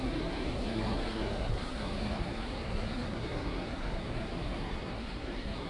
牡丹鄉台26線, Pingtung County - On the coast
On the coast, Sound of the waves, traffic sound